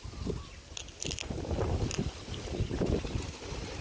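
Wind rumbling on the microphone outdoors, with a few sharp clicks and crackles of handling about a second in and again near two seconds.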